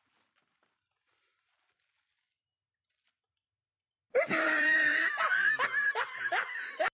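A loud burst of high-pitched laughter, about four seconds in, with repeated rising 'ha' sweeps for under three seconds before it cuts off suddenly.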